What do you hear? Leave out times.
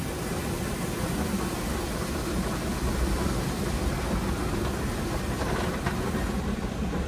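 Conveyor car wash tunnel running: a steady rumble of wash machinery with hissing water spray.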